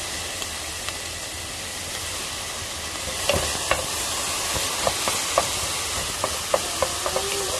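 Shallots and garlic sizzling in hot oil, a steady frying hiss. From about three and a half seconds in, a wooden spatula stirs them with a run of sharp taps and scrapes against the pan.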